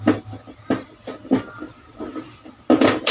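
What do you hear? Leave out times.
A few light clicks.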